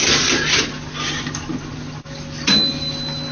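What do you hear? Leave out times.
A metal baking tray is handled and slid onto a countertop oven's wire rack, scraping and rattling on the metal.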